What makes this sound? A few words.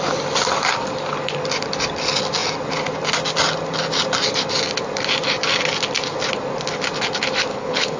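paint marker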